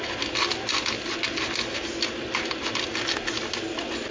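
Small dog eating dry kibble from a plastic feeder bowl: irregular crunches and clicks of kibble, busiest in the first couple of seconds and thinning out near the end, over a steady faint hum.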